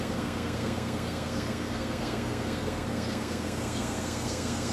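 An 8-year-old 4-ton R-22 air-conditioning condensing unit running: a steady, unchanging hum with a low drone from the compressor and the whir of the condenser fan.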